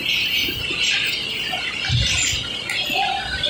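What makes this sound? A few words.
handling noise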